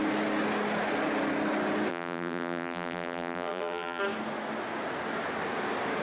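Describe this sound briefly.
Heavy Brockway truck tractors driving past one after another, engines running loud.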